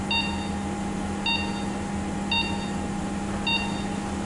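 Patient monitor's pulse-oximetry beep sounding four times, short bright tones about once every second, keeping time with the pulse, over the steady hum of theatre equipment.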